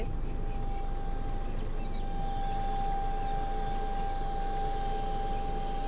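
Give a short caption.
Steady drone of airport apron machinery with a constant mid-pitched whine, from a parked airliner's running APU and a refuelling truck alongside.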